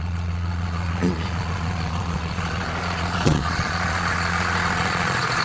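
Freshly rebuilt 5.9 Cummins common-rail turbo diesel idling steadily. A few short knocks cut through, the loudest about three seconds in. The engine grows louder over the last couple of seconds as the recording comes closer to it.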